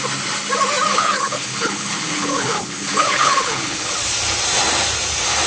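Gas welding torch flame hissing steadily while it welds a crack in an aluminium alloy wheel rim. The hiss grows louder and brighter about three and a half seconds in, and voices talk quietly during the first half.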